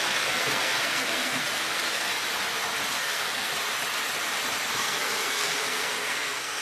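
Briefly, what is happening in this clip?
Märklin HO-scale model train running on the layout track.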